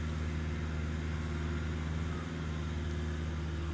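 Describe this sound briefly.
CAT 305.5E2 mini excavator's diesel engine running steadily while it digs and lifts dirt, its note dipping briefly a few times.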